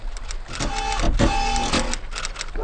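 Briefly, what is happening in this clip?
Water splashing and churning in a lake, with wind rumbling on the microphone.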